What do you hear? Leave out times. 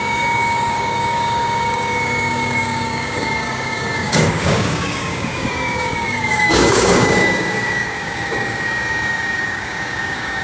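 DaDee Mantis front-loader garbage truck working its lift hydraulics with the engine revved.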